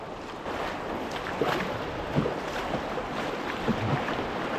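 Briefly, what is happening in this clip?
Rushing river water with wind buffeting the microphone.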